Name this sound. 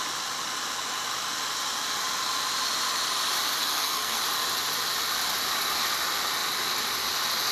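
bandsaw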